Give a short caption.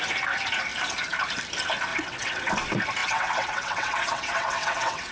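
Milky liquid poured in a steady stream from a bamboo tube vessel, splashing and trickling through a woven bamboo strainer into a metal pot, with a few light knocks.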